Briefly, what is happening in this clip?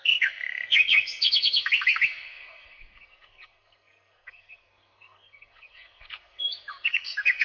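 Nightingale singing.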